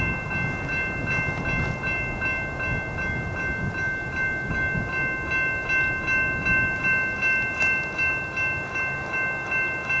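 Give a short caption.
Railroad grade-crossing warning bell ringing in even, rapid repeats, coming on abruptly as the crossing circuit detects the approaching train.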